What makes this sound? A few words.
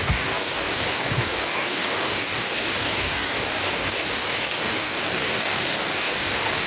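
rain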